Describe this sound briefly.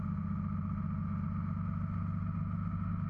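Motorcycle cruising at a steady speed, heard from a camera mounted on the bike: the engine runs at an even pitch.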